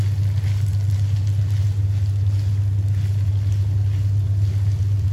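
A loud, steady low hum, with sliced chillies, onions, ginger and garlic frying in chilli paste in a non-stick wok and stirred with a plastic spatula. The stirring adds faint scrapes and a light sizzle over the hum.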